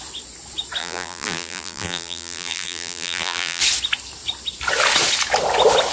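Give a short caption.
Steady high drone of insects over the rice paddies.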